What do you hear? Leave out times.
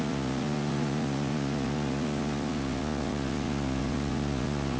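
Steady electrical hum of several held tones over a faint hiss, with no change in level or pitch.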